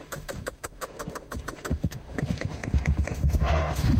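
Hoofbeats of a grey Arabian horse cantering on grass on a lunge line: soft, regular thuds, faint at first and growing louder over the second half.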